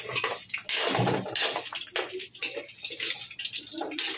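Metal spatula scraping and knocking against a large metal wok as pieces of pork sizzle while being stirred and browned.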